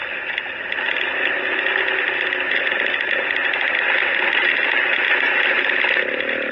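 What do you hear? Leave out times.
Motorcycle riding noise: wind buffeting the handlebar-mounted camera's microphone over the engine and tyres on the road, with small rattles and knocks from the bike.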